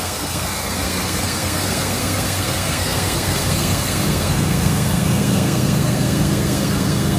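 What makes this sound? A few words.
boat engine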